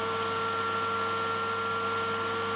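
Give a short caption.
Homemade CNC lathe taking a light finishing cut on a No. 2 Morse taper at 1100 rpm: a steady spindle whine with cutting noise.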